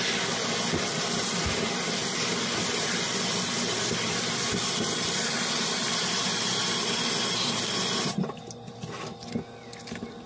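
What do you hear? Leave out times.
Kitchen tap running into a stainless-steel bowl of barley malt in a steel sink, pouring water on the malt to make malt water.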